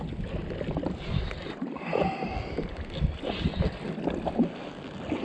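Sea water lapping and splashing against the hull of a jet ski sitting on the water, broken by several short knocks and splashes.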